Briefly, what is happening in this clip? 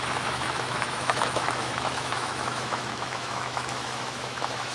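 Minivan rolling slowly over a gravel driveway: tyres crunching on the gravel over a low steady engine hum.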